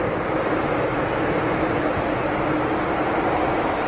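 Inside an MTR M-Train metro car on the move: the loud, steady rumble of the wheels and running gear on the rails, with a steady hum under it.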